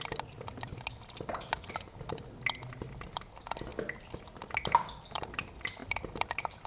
Montagnole, France - Small stream
A very small stream is flowing into the underground cement mine.
5 June, 16:30